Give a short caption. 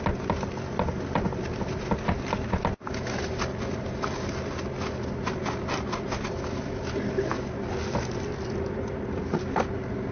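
Clear plastic bag and plastic gloves crinkling and crackling in irregular bursts as a soft mixture is pressed into patties with a plastic lid, over a steady low hum.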